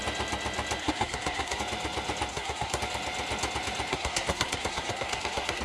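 Singer 4411 Heavy Duty sewing machine running under pedal control, stitching a straight seam through two layers of canvas with a fast, even rhythm of about eight stitches a second. It stops suddenly near the end.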